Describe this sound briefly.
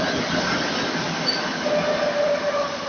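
Articulated tram passing close on street rails.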